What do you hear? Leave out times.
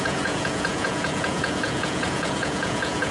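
FL Smithe RA WA envelope folding machine running at speed: a dense, fast mechanical clatter with a steady hum.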